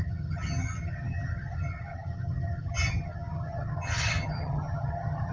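Coal train's hopper cars rolling past, a steady low rumble of wheels on the rails, with brief high-pitched wheel squeals three times. Under it runs the diesel rumble of the train's rear distributed-power locomotives, GE ES44AC and EMD SD70ACe, drawing near.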